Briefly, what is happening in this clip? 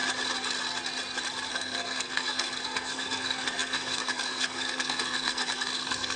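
Electric countertop blender motor switching on and running steadily, grinding lemon peel pieces in water into a pulp. It is a re-blend to crush the peel finer, and its hum creeps slightly higher in pitch as it runs.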